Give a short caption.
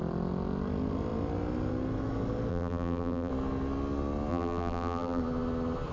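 Suzuki V-Strom 250 motorcycle engine pulling under acceleration.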